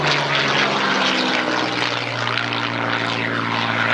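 Hispano Buchon's Rolls-Royce Merlin V12 engine and propeller in flight overhead, a loud, steady drone whose engine note falls in pitch over the first second or two and then holds.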